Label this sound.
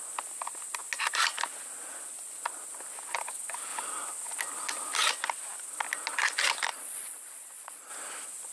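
grasshopper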